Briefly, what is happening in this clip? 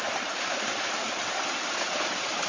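Stream water running over rocks.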